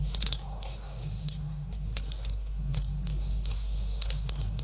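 Aerosol spray-paint can hissing in many short bursts as red letters are sprayed onto a cardboard box, over a steady low hum.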